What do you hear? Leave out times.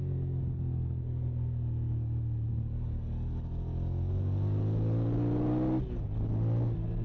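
Yamaha TDM 900's parallel-twin engine pulling hard while being ridden, the pitch climbing as it revs up and dropping sharply at each upshift, several times through the gears.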